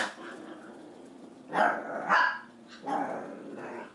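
Eight-week-old Labrador and Australian Cattle Dog puppies barking as they play-fight. One bark comes at the start, two come close together about two seconds in, and a longer, drawn-out one comes near the end.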